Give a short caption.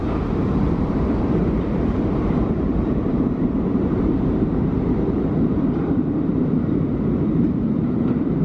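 Kawasaki R68A subway train pulling out of an underground station.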